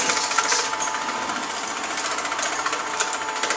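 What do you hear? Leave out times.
Film projector running, a rapid steady mechanical clatter with a steady whine and occasional clicks.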